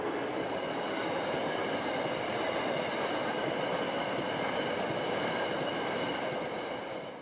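Ore hopper wagons of a freight train rolling past close by: a steady loud rumble of wheels on rail, with a few steady high whining tones over it. It fades out near the end.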